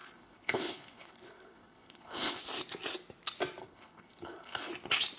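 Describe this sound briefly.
Close-miked eating of a sheep's head in chili sauce: meat pulled and torn off the bone by hand, with bites, crunches and wet chewing in irregular bursts.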